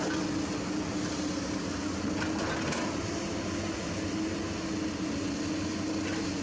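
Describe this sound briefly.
Diesel engines of a Komatsu PC200 hydraulic excavator and a dump truck running steadily, with a wavering engine hum and occasional metallic clanks and knocks.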